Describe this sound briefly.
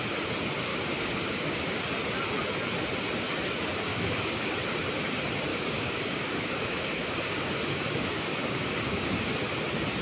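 Water released from a concrete dam rushing and churning in white water over rocks below it: a steady, unbroken rushing noise.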